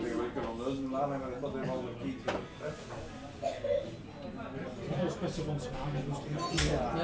Warm and quiet ambiance in a Belgian restaurant of the coast. On the nearby table, some old persons drink Sint-Idelsbald beer, the local beer. Two of them make mimic they are dying, everybody laugh. On the coast during the winter time, every bar, restaurant, tavern, have a warm and welcoming ambience. It's not especially the case in summer, because of the tourists inrush.
Koksijde, Belgium, 16 November 2018, ~19:00